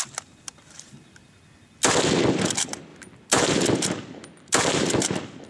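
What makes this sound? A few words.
rifle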